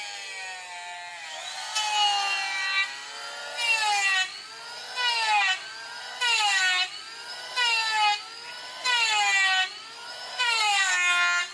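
Handheld electric power tool working wood in repeated short passes, about one every second and a half. Its motor whine dips in pitch under each cut and recovers between cuts.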